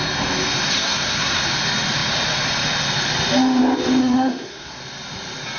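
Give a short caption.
Steam locomotives working close by: a steady hiss of steam and the rumble and clank of a train rolling slowly past on the adjacent track.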